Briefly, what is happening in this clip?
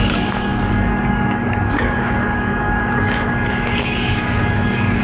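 Ultrasonic rotary wheel welding machine running: a steady mechanical hum with a whine held on a few fixed pitches, and a few faint clicks.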